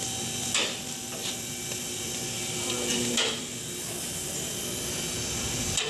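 Tools knocking on a car's rear brake caliper as it is being refitted: a few sharp knocks a second or more apart over a steady workshop hum.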